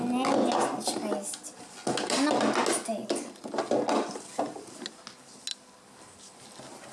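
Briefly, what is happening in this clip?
Hard plastic toy parts clicking, knocking and clattering as a toy playhouse and its pieces are handled and taken out of the box, between a child's remarks.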